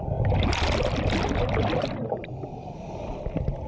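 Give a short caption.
Underwater breathing of a scuba diver through a regulator.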